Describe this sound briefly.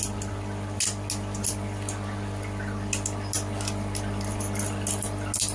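Scissors snipping a plastic drinking straw shorter: irregular sharp snips and clicks.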